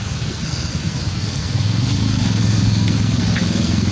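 A steady low engine drone, growing louder about one and a half seconds in, with one faint click near the end.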